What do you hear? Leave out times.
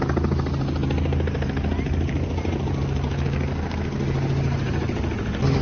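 Robinson R44 helicopter running, its rotor giving a fast, even pulsing over a steady low engine hum.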